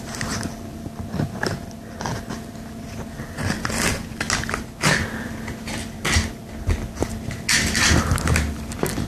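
Miniature pinscher chewing and gnawing close to the microphone: irregular crunching and rustling, with louder spells about a third of the way in and again past two-thirds.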